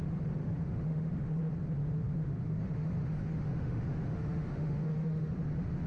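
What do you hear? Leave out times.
Steady, loud cabin noise on a Boeing 787-8 flight deck on final approach: engine and airflow rumble with a strong, even low hum that does not change.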